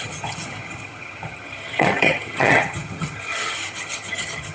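Butcher's knife cutting the jowl from a pig's head near the bone on a plastic cutting board: quiet slicing and scraping, with a few short sharp knocks about two seconds in.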